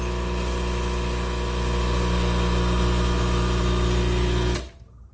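Krups Gaggia espresso machine's electric pump switched on, buzzing loudly and steadily for about five seconds, then switched off and stopping abruptly.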